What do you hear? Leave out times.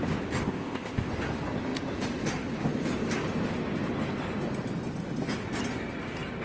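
Alexander Railroad freight train rolling past close by.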